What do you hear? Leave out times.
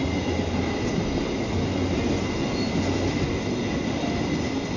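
Freight train of tank wagons rolling past close by: a steady heavy rumble of wheels on rails.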